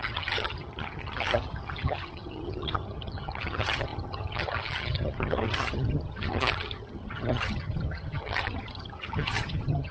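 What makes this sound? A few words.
kayak paddle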